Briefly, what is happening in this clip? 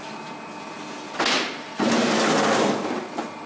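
Fruit-sorting conveyor line running with a steady motor hum, while small dark fruit clatter and rattle against metal parts of the machine.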